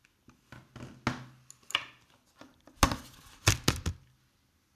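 Handling noise: a string of irregular knocks, taps and rubbing, the loudest thumps about three to four seconds in.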